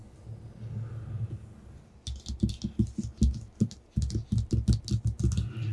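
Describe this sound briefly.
Fingertips and nails tapping quickly on a paper-covered tabletop, in three flurries of rapid taps with short pauses between them.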